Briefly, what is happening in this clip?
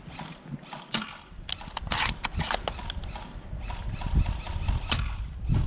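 Scattered airsoft gun shots: single sharp cracks at irregular intervals, a few in quick succession.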